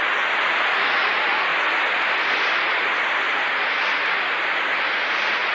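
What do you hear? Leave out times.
A large crowd applauding, steady and unbroken.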